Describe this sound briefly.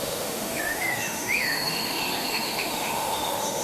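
Small birds chirping in short, scattered notes with a few thin high whistles.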